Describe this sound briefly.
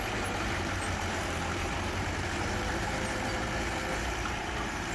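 Diesel engine of earthmoving machinery running steadily, with a deep, even hum and no pauses.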